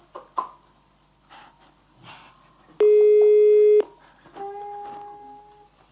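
Italian telephone ringback tone on a call waiting to be answered: one steady tone lasting about a second, about three seconds in, part of a ring that repeats every five seconds or so.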